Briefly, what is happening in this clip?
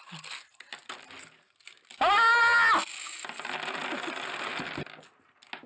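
Men gasping and laughing.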